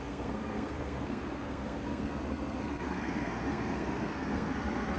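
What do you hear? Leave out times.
Bard wall-hung heat pump running in heat mode.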